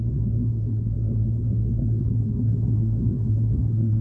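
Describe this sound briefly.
Ford Mustang GT (S197) with the 5.0 Coyote V8 idling steadily in its first minute after a cold start, through a cat-delete exhaust with an X-pipe, resonators and quad tips. A steady low hum with an even, fast pulse.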